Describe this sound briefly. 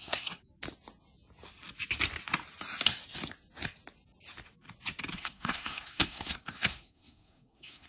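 Glossy paper pages of a printed catalogue being turned and smoothed by hand: a series of short rustles with brief pauses between them.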